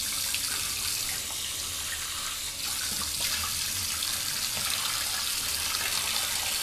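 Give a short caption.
Bathroom sink tap running into the basin while a man washes his face over it, the water splashing unevenly.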